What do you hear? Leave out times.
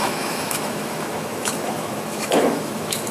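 Mouth eating sounds.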